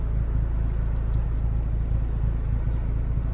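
Steady low rumble of a car's engine idling, heard inside the cabin.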